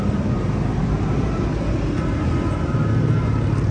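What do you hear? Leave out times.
Steady low rumble of a motor vehicle's engine.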